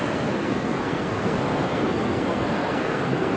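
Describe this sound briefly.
Ocean surf breaking and washing up the beach, a steady continuous rush.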